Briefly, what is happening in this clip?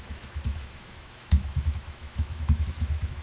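Typing on a computer keyboard in runs of quick keystrokes broken by short pauses.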